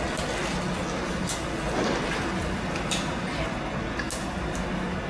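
Blue disposable exam gloves being pulled on and adjusted, giving a few faint clicks and rustles over a steady low room hum.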